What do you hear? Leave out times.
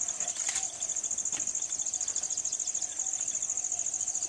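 Dense insect chorus: a steady, high-pitched shrill drone that holds unbroken, with a few faint clicks now and then.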